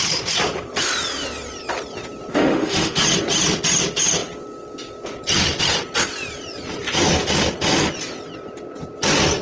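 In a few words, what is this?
power drill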